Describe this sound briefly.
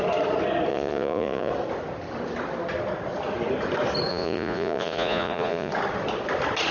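Table tennis rallies: a celluloid-style ball clicking off the players' bats and bouncing on a Stiga table, in quick irregular knocks, with a few short high squeaks in between. People talk in the background throughout.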